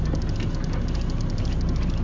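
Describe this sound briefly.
Steady low rumble of a charter fishing boat's engine running, with a faint fast ticking above it.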